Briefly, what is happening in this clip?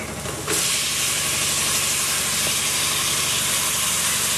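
Chopped tomatoes sizzling in hot ghee in a cooking pot.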